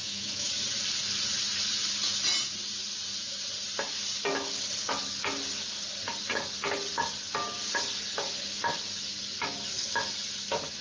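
Butter melting and sizzling in a nonstick kadai over a gas flame, with a steady hiss. From about three and a half seconds in, a wooden spatula stirs it round the pan in a run of short scraping strokes.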